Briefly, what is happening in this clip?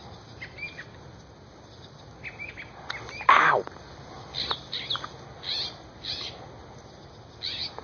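Puppies squeaking and yipping while they play, a string of short high squeaks, several falling in pitch.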